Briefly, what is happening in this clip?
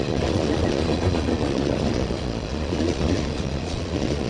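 Freight cars of a Norfolk Southern trash train rolling past at close range.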